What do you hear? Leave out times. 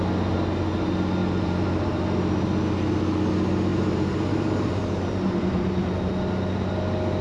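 Diesel engine of a cabover semi truck running steadily at highway cruise, a constant low drone with tyre and wind noise.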